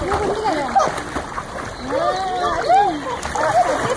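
Water splashing as children swim and paddle in a pool, with several voices calling out and chattering over it throughout.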